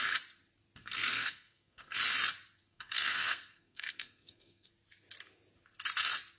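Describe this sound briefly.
Handheld adhesive tape runner drawn again and again across a row of paper strips.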